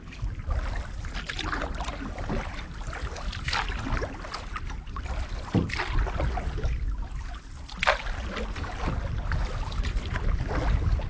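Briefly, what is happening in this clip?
Water splashing and lapping against the hull of a canoe under way on a choppy lake, with irregular splashes throughout. Heavy wind rumble on the microphone runs underneath.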